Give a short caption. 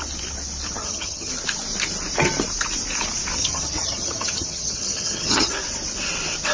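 Mukbang eating sounds: people chewing rice and pork liver curry eaten by hand, with wet mouth smacks and a few sharper clicks, over a steady high hiss.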